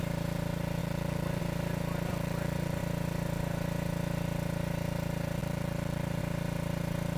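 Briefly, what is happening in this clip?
The exhaust-heat boiler rig running steadily: its engine and the small steam engine turning a belt-driven generator, a constant even mechanical hum with a fast regular beat.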